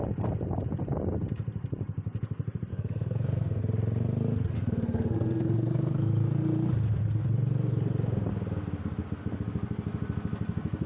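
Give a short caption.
Honda CBR150R's single-cylinder four-stroke engine running while the motorcycle is ridden, its pitch rising and falling with engine speed.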